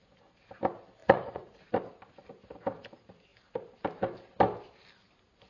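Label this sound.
spatula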